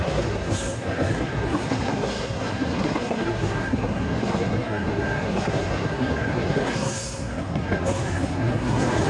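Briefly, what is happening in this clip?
Double-stack container well cars of a freight train rolling past at speed: a steady loud rumble and clatter of steel wheels on rail. A thin, steady high-pitched whine runs through it, with a few brief sharper squeals now and then.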